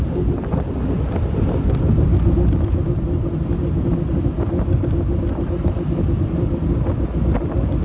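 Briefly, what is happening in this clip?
Mercury Racing 400R outboard running near wide-open throttle at about 7,000 rpm, the boat at about 74 mph, under heavy wind on the microphone and rushing water. A steady drone from the motor sits beneath the wind.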